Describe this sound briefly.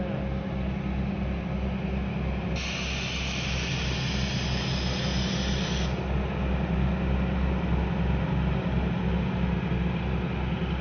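Freight train, hauled by a diesel locomotive, rolling across a level crossing, with an even low rhythmic running throughout.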